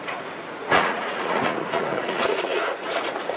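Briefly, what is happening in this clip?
Hitachi 210 excavator loading demolition rubble: broken concrete clatters from the bucket into a steel dump-truck bed over the steady hum of the diesel engine.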